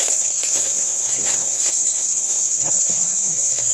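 Steady high-pitched drone of a forest insect chorus, unbroken throughout. A single sharp click sounds just after the start, and faint distant voices come in briefly near the end.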